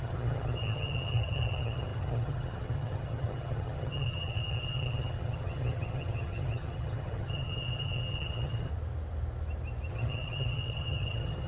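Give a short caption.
Outdoor ambience.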